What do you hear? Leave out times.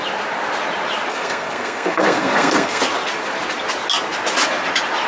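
Sharp clinks and knocks of steel pliers and tin cans being handled on a table.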